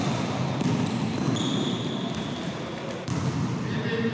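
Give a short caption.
Basketballs being dribbled on an indoor gym floor, a steady run of bounces echoing in a large hall, with short high sneaker squeaks and players' voices.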